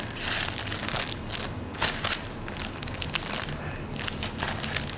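Clear plastic packaging crinkling and crackling in irregular bursts as hands handle and flip through plastic-wrapped stationery.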